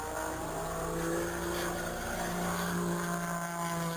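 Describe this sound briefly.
Single-engine propeller aerobatic plane's piston engine and propeller droning through a manoeuvre.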